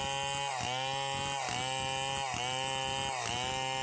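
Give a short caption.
STIHL chainsaw at high revs ripping lengthwise through a squared log.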